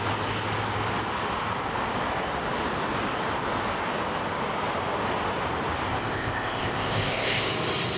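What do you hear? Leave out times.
Continuous jet airliner engine noise, a steady loud rush.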